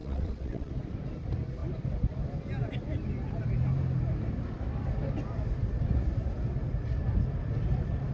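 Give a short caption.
Crowd hubbub: many people talking indistinctly.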